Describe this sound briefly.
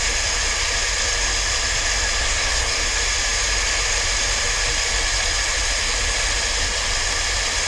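Water pouring over a river weir in spate: a steady rushing hiss with no break.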